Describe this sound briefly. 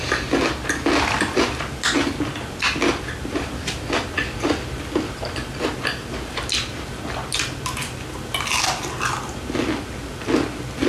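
Chewing and biting of crispy corn-cheese fried chicken, with irregular crunches in clusters and short pauses between mouthfuls.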